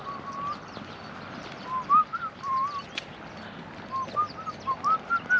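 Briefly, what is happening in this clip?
A person whistling a tune.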